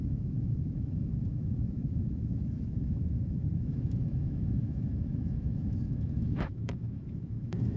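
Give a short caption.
Cabin noise inside an Airbus A330neo climbing after takeoff: a loud, steady low rumble of its Rolls-Royce Trent 7000 engines and rushing air.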